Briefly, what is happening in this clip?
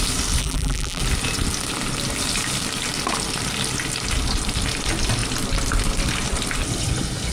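Sliced onions, whole spices and ginger-garlic paste sizzling in hot oil in an aluminium pot.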